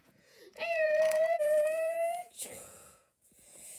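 A child's voice making a car-engine noise for a toy car: one long, high, nearly level note lasting about a second and a half, followed by a breathy hiss.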